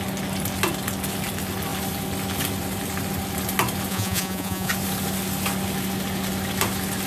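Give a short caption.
Chopped thick-cut bacon and eggs frying on a steel flat-top griddle.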